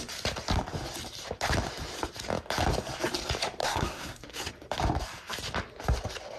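Pages of a thick wallpaper sample book being flipped and turned, each turn a papery swish and flap, about one a second.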